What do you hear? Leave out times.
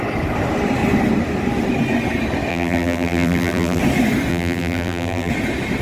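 Passenger train of LHB coaches hauled by a WAP7 electric locomotive running past at speed, wheels clattering over the rail joints in a loud, steady rumble.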